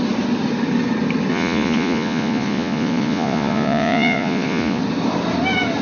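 Ragdoll kitten meowing twice, short high meows about three and a half seconds in and again near the end, over a steady low hum.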